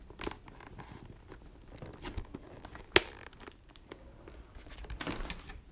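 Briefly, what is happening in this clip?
Foam cheek pad and fabric liner of an HJC IS-MAX 2 helmet rustling and rubbing as they are pressed into place by hand.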